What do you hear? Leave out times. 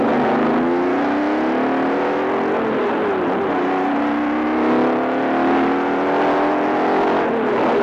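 Sports car engine revving hard, its pitch climbing and dropping again and again as it is driven fast.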